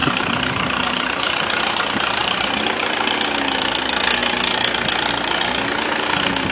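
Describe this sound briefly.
Off-road vehicle's engine running at low speed as it crawls over a deeply rutted dirt trail, heard from inside the cab, its note rising and falling repeatedly with the throttle, with scattered low knocks.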